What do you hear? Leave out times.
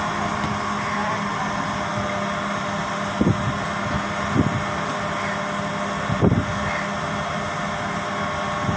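Engine of a truck-mounted crane running steadily while the crane holds and lowers a fishing boat in slings.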